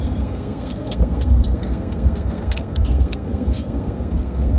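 Low road and engine rumble heard inside a moving vehicle's cabin, with scattered light clicks and ticks over it.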